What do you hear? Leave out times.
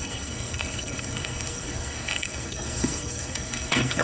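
Small clicks and light scraping of a small screwdriver turning a screw into the housing of a hand-held turntable motor.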